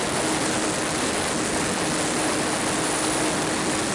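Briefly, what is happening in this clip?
Electric motor and propeller of a small foam radio-controlled plane in flight, heard from an onboard camera right behind it: a steady whirring hum over a loud rushing noise.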